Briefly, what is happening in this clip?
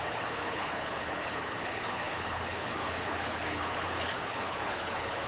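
Crawler excavator diesel engines running steadily under load while digging, with scattered knocks and clinks of rock in the bucket.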